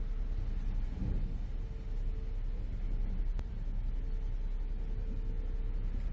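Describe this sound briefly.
Harbour ferry's engine running with a low, steady rumble as the ferry berths at a wharf, with a faint hum in it that comes and goes.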